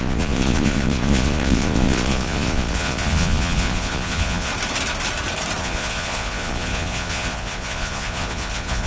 Sound effects > Natural elements and explosions
RAINMetl 32bF Approaching Storm Metal Roof Outdoors
Sound of an approaching storm, rain light to heavy on a metal roof, near and far thunder recorded from the outside so no echo or reverb of the rain on the metal roof recorded with a Zoom H6